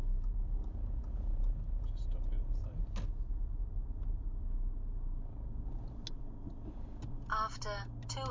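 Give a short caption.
Car driving slowly, heard from inside the cabin: a steady low rumble of engine and road noise, with a few faint clicks.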